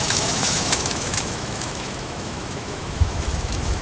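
Dry leaves and twigs crunching and crackling underfoot as someone scrambles up a dry, rocky slope, busiest in the first second and a half and then fading. A brief low rumble near the end.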